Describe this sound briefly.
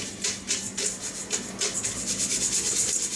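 Floured homemade noodles being shaken in a metal colander over a stainless steel bowl. Each quick shake makes a rustle and a light rattle as the excess flour sifts off.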